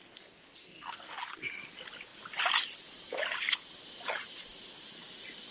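Water splashing and sloshing in a shallow muddy pool in several short, irregular bursts, over a steady high hiss.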